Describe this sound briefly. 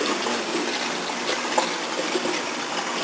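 Saltwater reef aquarium's circulating water trickling and splashing steadily, with a low hum underneath.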